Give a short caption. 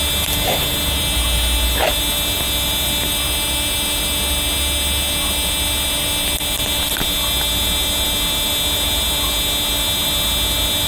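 Steady electrical hum with several fixed high tones.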